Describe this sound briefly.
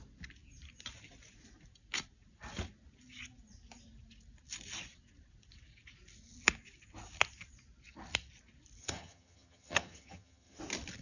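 Taro leaf stalks being snapped and their fibrous outer skin peeled off by hand: a string of sharp snaps among several longer tearing rips that drop in pitch as the strips pull away.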